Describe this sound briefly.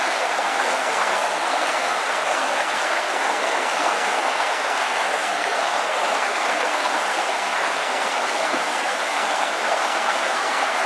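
Steady, even rushing of running water, like a stream flowing over rocks, unbroken throughout.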